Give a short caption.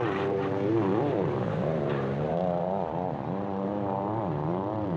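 Racing jet ski engines revving, the pitch swinging rapidly up and down over and over.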